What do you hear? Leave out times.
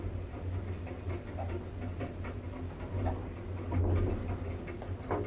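Otis passenger lift car descending: a faint, steady low hum from the ride, with scattered light clicks and a few louder knocks from the cab.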